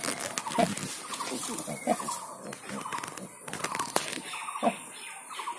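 Nursing sow grunting in short, repeated grunts about once a second while her piglets suckle, with short high chirps in the background.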